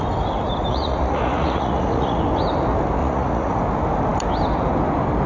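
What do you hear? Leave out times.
Airbus A330-900 airliner's Rolls-Royce Trent 7000 turbofans on final approach with gear down: a low rumble and hiss that grows louder as the aircraft nears.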